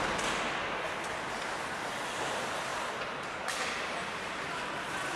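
Ice hockey play in a rink: a steady hiss of skates on the ice and rink noise, with light clicks and one sharp crack about three seconds in from puck or stick contact.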